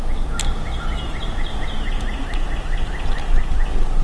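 A hen wild turkey yelping: a long, evenly spaced series of about four short notes a second, over a steady low rumble.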